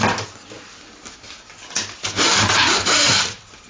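Scissors opening a cardboard box: a few small snips and clicks as the plastic strap is cut, then two long scratchy strokes about two and a half seconds in as the blade slices along the packing tape on the seam.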